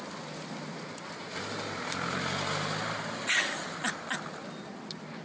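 A woman's short laugh, three quick breathy bursts about three and a half seconds in, over a steady outdoor background hiss with a low hum just before it.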